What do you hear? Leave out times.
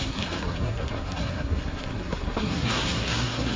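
Small sailboat moving under power: wind on the microphone and water washing past the hull.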